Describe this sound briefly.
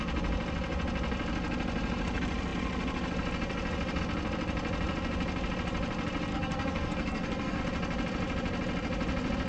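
SODI LR5 rental kart's 160 cc four-stroke engine idling steadily.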